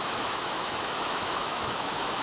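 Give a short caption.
A waterfall with a 55-metre drop, falling down a rock cliff onto rocks: a loud, steady roar of rushing water with a bright hiss.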